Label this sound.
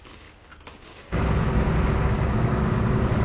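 bus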